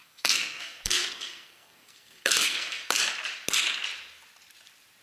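Five .22 smallbore target rifle shots from several shooters on the firing line. Each is a sharp crack with a short echoing tail, two close together about half a second in and three more in quick succession from about two and a half seconds.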